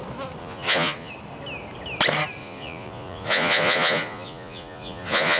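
Airsoft rifle firing at a distant target: two single shots about a second and a half apart, then two short rapid runs of shots.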